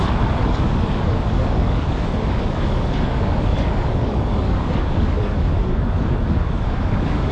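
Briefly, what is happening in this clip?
Steady road noise of a car driving.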